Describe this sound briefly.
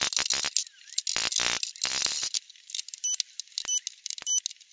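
Electric welding arc crackling and spitting in short bursts as a steel car body repair panel is stitch-welded along its seam.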